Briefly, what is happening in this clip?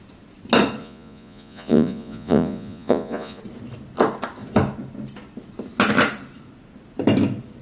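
Pliers gripping and prying small nails out of a thin wooden board: about a dozen irregular sharp clicks and knocks of metal on nail and wood.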